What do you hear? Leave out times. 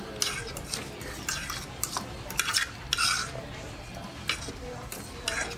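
Metal forks scraping and clicking against large dinner plates in quick, irregular strokes as two people eat fast.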